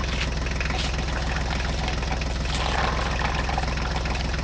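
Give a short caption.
Tractor engine running steadily at idle.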